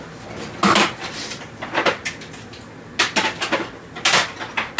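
A string of short, sharp knocks and clatters, about half a dozen, the loudest about a second in and just before the end.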